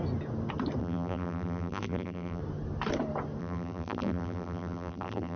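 A hooked luderick being handled and unhooked: about half a dozen sharp knocks and slaps scattered through, the loudest two about three and four seconds in, over a low steady hum.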